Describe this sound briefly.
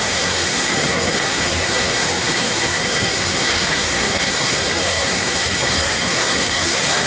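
Steady running noise of belt and roller conveyors in a carton-handling line, a constant mechanical hum with a faint high whine, broken by a few light clicks and knocks.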